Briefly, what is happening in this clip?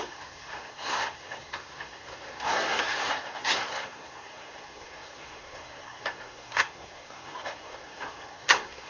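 Potato fries deep-frying in oil in a wok, a steady sizzle and bubble.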